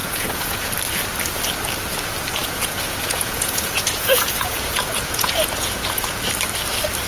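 Newborn Bichon Frisé puppies nursing on their mother: faint, brief squeaks now and then, the clearest about four seconds in, among soft clicking noises.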